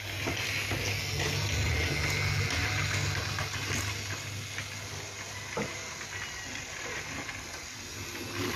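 Hape battery-powered toy locomotive running on a wooden railway track with a steady low motor hum, its wheels clicking over the track joints as it pulls its carriages.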